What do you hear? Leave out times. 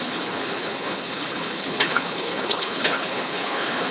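Steady rumble of passing road traffic, with scattered sharp clicks and rustling as a knife and plastic-gloved hands work jackfruit bulbs free from the fibres on a metal tray.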